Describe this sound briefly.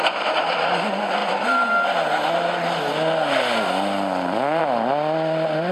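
Ford Fiesta RRC rally car's turbocharged 1.6-litre four-cylinder engine passing close at speed.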